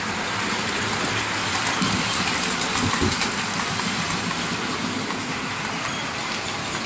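Model steam locomotive and its coaches running round the layout track: a steady rolling hiss of wheels and motor, with a couple of light knocks in the first half.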